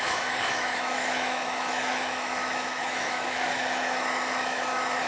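Electric heat gun running steadily: an even blowing hiss with a low, steady motor hum.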